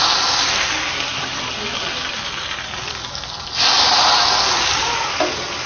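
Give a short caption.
Hot oil poured onto raw ground chilli sambal in a stone mortar, sizzling up suddenly and slowly dying away.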